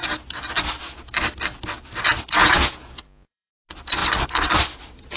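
Fountain pen nib scratching faintly across paper in a run of short cursive strokes. The strokes break off for about half a second a little under three and a half seconds in, as the pen lifts, and then a second run of strokes follows.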